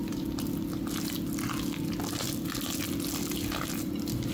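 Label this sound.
dough mixing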